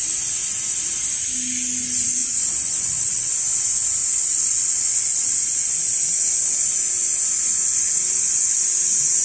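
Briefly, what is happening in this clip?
Large computer-controlled pattern sewing machine stitching a leather panel in a clamping frame: a steady high-pitched hiss over a motor buzz.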